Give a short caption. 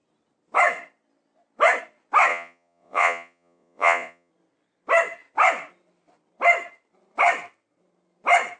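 A spaniel barking repeatedly in quick bursts of two to four sharp barks, alarm-barking at a blimp passing overhead.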